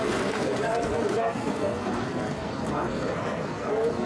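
Hoofbeats of a Dutch Harness Horse trotting on a dirt track while pulling a show cart, with voices talking in the background.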